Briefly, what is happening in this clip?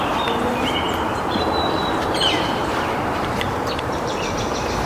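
Outdoor ambience with small birds chirping now and then over a steady background noise.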